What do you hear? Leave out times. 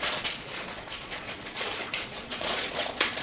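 Clear plastic bag crinkling and rustling in irregular bursts as it is handled and opened.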